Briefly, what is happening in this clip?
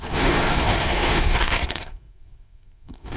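Packed kinetic sand being sliced with a plastic blade.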